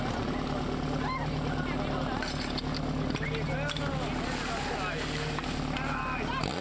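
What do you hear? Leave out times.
Portable fire pump engine running.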